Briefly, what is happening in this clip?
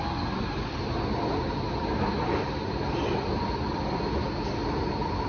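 Cabin noise of a Kawasaki–Nippon Sharyo C751B metro train running between stations: a steady rumble of wheels on rail, with faint steady high tones over it.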